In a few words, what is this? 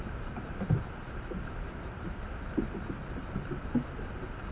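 monkey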